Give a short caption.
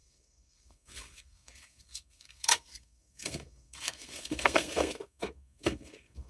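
Hands rummaging in and brushing off an old truck's open metal glove-box door: irregular rustling, scraping and light knocks.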